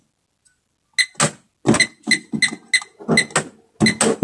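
A quick, even run of about a dozen short clicking beeps, roughly three to four a second, starting about a second in: the touch controls of a glass-top cooktop being pressed repeatedly, as when setting a cooking time or power level.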